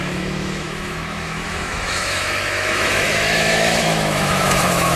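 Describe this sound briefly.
Sodi RX250 rental karts lapping a wet track. The engines rise and fall in pitch as the karts accelerate and brake, with a hiss of tyres on the wet asphalt.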